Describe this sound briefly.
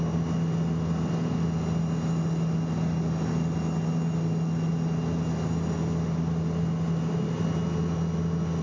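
Steady cabin drone of an MD-82 airliner in flight, from its two rear-mounted Pratt & Whitney JT8D turbofans and the rushing airflow. A strong low hum dominates, with a faint high engine whine that wavers slightly in pitch.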